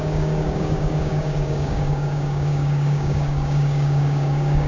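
Small electric motor of a toy remote-control boat running at a steady pitch as the boat speeds over the water.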